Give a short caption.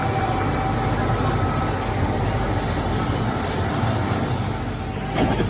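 Steady machine hum with a faint whine from running drink or refrigeration machinery.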